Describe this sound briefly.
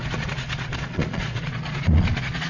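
Plastic seasoning packet rustling as it is shaken and squeezed over a frying pan of bolognese sauce.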